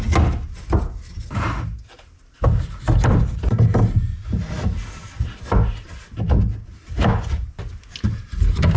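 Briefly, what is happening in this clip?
Wooden door parts being fitted together on a plywood workbench during a dry fit: rails and stiles knocked and slid against each other and the snug plywood panel, giving irregular wooden knocks and clatters mixed with wood rubbing on wood.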